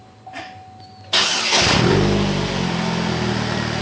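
Saturn Sky's 2.4-litre four-cylinder engine with its stock exhaust being started about one and a half seconds in: a brief crank, then it catches, flares up and settles into a steady idle.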